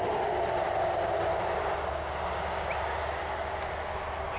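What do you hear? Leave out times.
A road vehicle passing on a nearby highway.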